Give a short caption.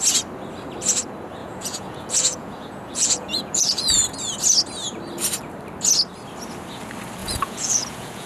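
House sparrow nestlings begging from inside a nest box.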